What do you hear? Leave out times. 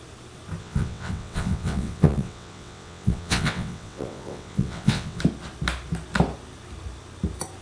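A knife being forced through a raw pumpkin's hard rind and flesh on a wooden table: crunching and cracking as the blade works down, with scattered sharp knocks of the knife and pumpkin against the tabletop.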